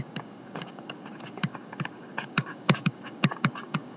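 Stylus tapping and scratching on a tablet as words are handwritten: an uneven string of short, sharp clicks, several a second.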